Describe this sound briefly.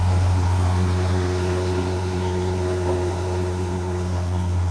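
Komatsu crawler bulldozer's diesel engine running steadily while pushing soil.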